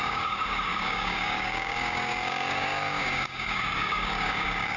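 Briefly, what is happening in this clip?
Outlaw racing lawnmower engine running hard under racing laps, heard from on board the mower.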